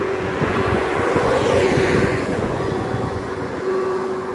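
Level-crossing warning bells sounding a steady ringing tone that breaks off briefly and resumes. A passing car's tyre and engine noise swells and fades about two seconds in.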